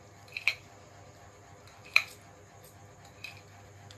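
Metal fork and spoon clinking against a glass plate while mixing noodles: three sharp clinks, the middle one loudest.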